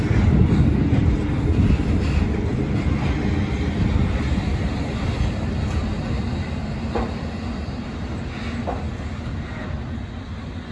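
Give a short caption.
Freight train of covered goods wagons rolling past, steel wheels rumbling and clacking over the rails, with a few brief squeaks.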